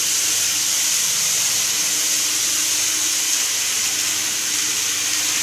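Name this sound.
model train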